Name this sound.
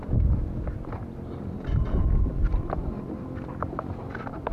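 footsteps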